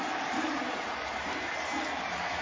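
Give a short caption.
Stadium crowd cheering and applauding after a touchdown: a steady wash of crowd noise with faint scattered voices in it.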